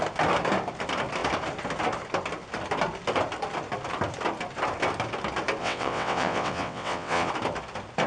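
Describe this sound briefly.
Rain pattering on a tin roof: a dense, steady clatter of drops.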